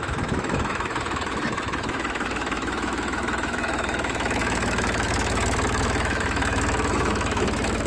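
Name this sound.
tractor engine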